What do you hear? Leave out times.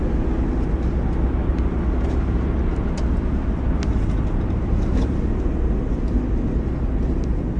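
Motor vehicle running with a steady low rumble and road noise, with scattered faint clicks over it.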